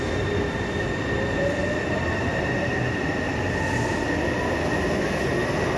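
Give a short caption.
Taipei Metro C301 electric train pulling away from the platform: its motors whine in several tones that climb in pitch as it gains speed, over the rumble of wheels on rail, getting louder.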